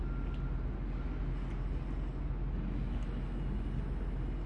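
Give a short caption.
Steady machine hum and hiss.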